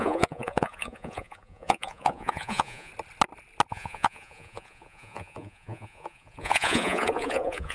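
Sea water splashing and gurgling around a waterproof action camera as it dips under the surface and back out, with many sharp knocks and clicks. Two louder rushes of splashing come right at the start and about six and a half seconds in.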